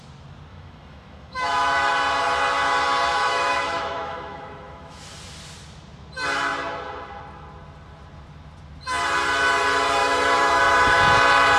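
Diesel locomotive air horn sounding for a grade crossing. There is a long blast about one and a half seconds in, a short blast, and then another long blast that is still sounding at the end: the closing long–short–long of the standard crossing signal.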